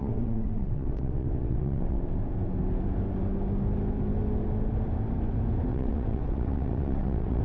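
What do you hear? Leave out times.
Mazda MX-5 four-cylinder engine heard from inside the cabin at full throttle on track.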